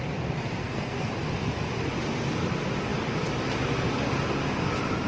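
Steady city street traffic noise, an even low rumble with no distinct separate events.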